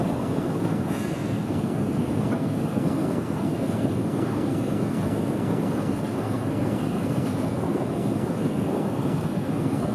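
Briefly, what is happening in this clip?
Steady, loud machinery noise of a poultry processing line: the pre-chiller and its output conveyor belt running.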